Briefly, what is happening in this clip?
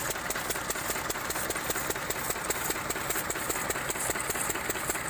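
Single-cylinder stationary diesel water-pump engine running steadily, firing in an even, rapid beat as it belt-drives a borewell pump for field irrigation.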